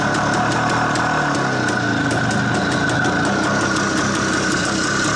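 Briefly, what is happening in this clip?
IZh motorcycle's single-cylinder two-stroke engine (an IZh-56 bottom end with a Planeta-3 cylinder) running steadily just after a cold start at about −8 °C, still on the enrichener as it warms up. Its muffler is clogged, which the owner blames for the strained running.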